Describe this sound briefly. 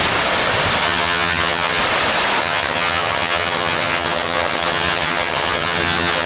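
Small waves washing up on a flat sandy beach.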